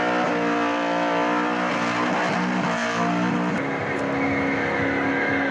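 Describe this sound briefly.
Car engines held at high revs during burnouts, with the spinning rear tyres squealing on the pavement.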